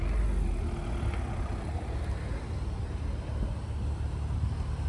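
A car engine idling: a steady low rumble.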